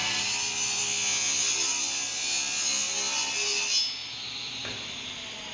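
SawStop table saw ripping along the edge of a board: the spinning blade cuts through the wood with loud, steady high-pitched noise over the motor's hum, the cut ending about four seconds in. After that the blade runs free and the motor hum drops away as the saw coasts down.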